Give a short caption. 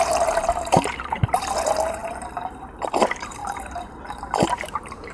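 Water being poured in repeated spurts into a cook pot, filling it, with sharp clicks and knocks from handling the pot and container.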